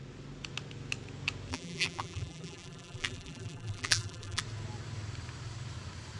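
Small sharp plastic clicks and taps from a toy remote-control mouse as its battery cover is snapped on and its remote is handled, over a steady low hum.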